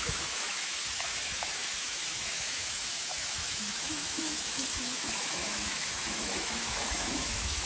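Steady rushing of a waterfall pouring down a rock face into a pool.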